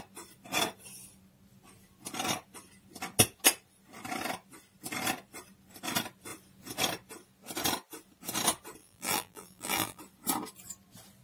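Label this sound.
scissors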